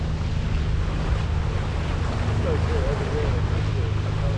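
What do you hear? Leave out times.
Jet ski engine running steadily under way, with rushing water and wind buffeting the microphone.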